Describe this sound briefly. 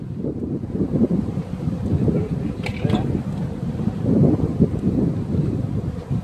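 Honeybees buzzing around an open hive, a steady, wavering hum, with a few sharp clicks from hive parts being handled.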